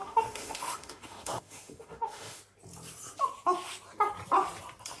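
French bulldog puppy making a string of short, squeaky, monkey-like grunts and yelps, coming thick and fast in the second half, while it mouths and paws metal grill tongs. Sharp clicks of the metal tongs knock against the floor between the calls.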